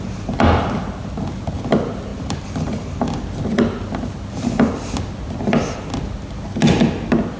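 Hand screwdriver driving a 17 mm wood screw through a metal coat hook into a pine block: sharp clicks and creaks about once a second as each turn is made, the loudest about half a second in and near the end.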